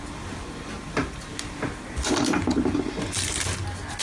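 Hands handling small nail-art supplies on a tabletop: a single click about a second in, then a quick cluster of sharp clicks and rustles after about two seconds, and more near the end.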